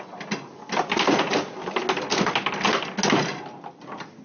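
Foosball game in play: the ball cracking off the plastic figures and the table's walls, with rods clacking, an irregular string of sharp knocks, the loudest a little over a second in and about three seconds in.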